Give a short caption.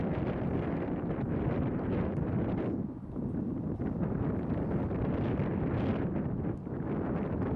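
Wind buffeting the camera's microphone.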